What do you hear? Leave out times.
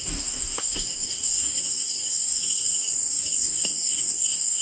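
Night-time chorus of crickets and other insects, a steady high-pitched trill throughout.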